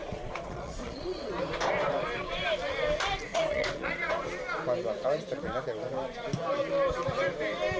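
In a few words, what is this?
crowd voices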